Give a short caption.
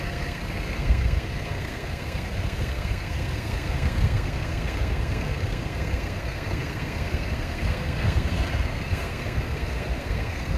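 Steady low rumble of outdoor city ambience.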